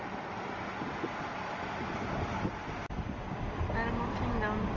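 Steady road and wind noise inside a moving car. A sharp click about halfway through, after which the low rumble of the car grows louder.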